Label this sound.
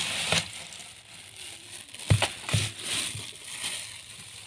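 packet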